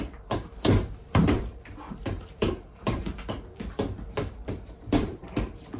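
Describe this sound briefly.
Fists repeatedly punching a FITVEN freestanding punching bag on a spring pole.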